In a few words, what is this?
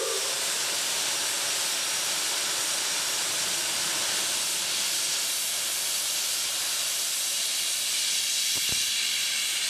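steam locomotive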